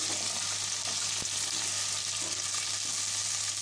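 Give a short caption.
Carrots, onions and green beans sizzling in hot oil while being stirred.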